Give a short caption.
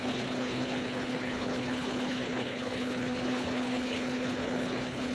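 Electric motor and propeller of an Apprentice S15E RC trainer plane in flight: a steady humming whine over rushing wind on the wing-mounted camera.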